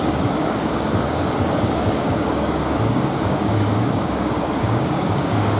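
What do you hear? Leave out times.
Steady wash of surf and churning sea water.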